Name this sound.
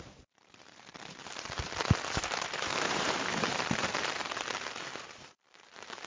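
rain on tent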